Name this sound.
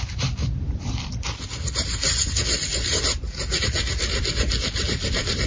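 toothbrush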